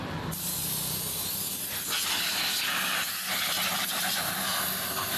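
Compressed air hissing from a handheld blow gun, blowing dust out of carved wood. The hiss starts suddenly about half a second in and grows louder about halfway through, then holds steady.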